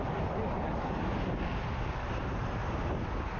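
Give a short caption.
Wind on the microphone and road traffic while a bicycle rides along a busy road, with a few short pitched sounds over the rush.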